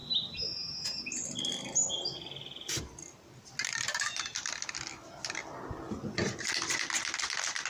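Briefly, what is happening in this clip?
Aerosol spray paint can: the mixing ball rattles in a run of sharp clicks as the can is shaken, and the paint comes out in several hisses.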